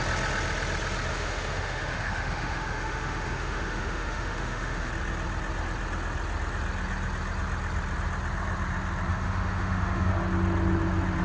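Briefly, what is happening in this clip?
1980 Mercedes 300SD's five-cylinder turbo diesel engine running steadily.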